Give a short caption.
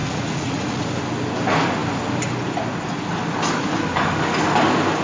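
Diesel engines of hydraulic excavators running steadily. Over them, concrete rubble crunches and clatters several times at irregular moments as the machines work the debris.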